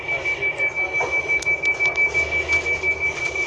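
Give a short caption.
Passenger train's door-closing warning.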